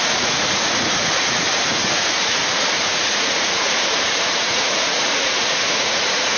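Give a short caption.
Tad Gneuang waterfall, two tall streams of water falling onto rock and into the pool below, making a steady, dense rushing hiss with no change in level.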